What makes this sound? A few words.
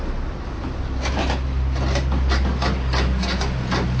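wok stirring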